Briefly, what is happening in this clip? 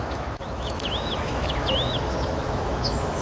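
Small songbirds calling in many short, high chirps and twitters over a steady low outdoor rumble.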